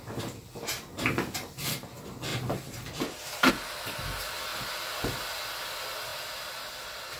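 Steam iron knocking and bumping as it is worked over a towel on an ironing board, then a loud clack as it is set down on its steam-generator base. A steady hiss follows and slowly fades.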